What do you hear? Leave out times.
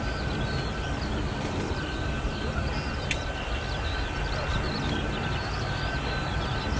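Boeing C-17 Globemaster III's four turbofan engines running at taxi power.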